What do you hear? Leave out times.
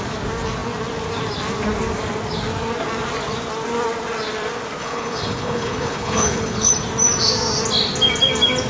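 Honeybees buzzing at a hive entrance: a steady, slightly wavering hum of many wingbeats.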